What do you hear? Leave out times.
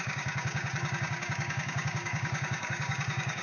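Moto Guzzi Falcone 500's single-cylinder four-stroke engine idling with an even, steady beat.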